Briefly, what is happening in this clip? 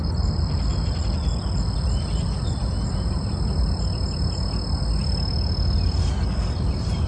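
Steady high-pitched insect trilling at one constant pitch, over a low rumble.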